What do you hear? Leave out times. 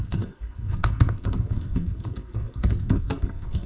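Typing on a computer keyboard.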